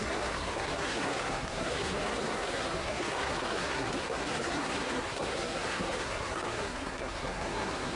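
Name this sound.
waves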